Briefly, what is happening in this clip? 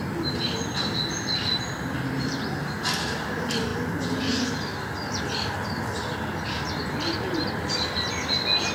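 Songbirds chirping and singing: short high chirps and brief trills come and go.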